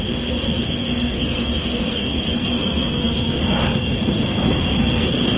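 Crickets trilling steadily, with a fast, even, high pulsing, over a low steady rumble.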